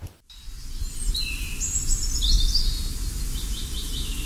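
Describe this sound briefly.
Birds chirping and singing, with many short quick calls, over a steady low rumble of outdoor ambience.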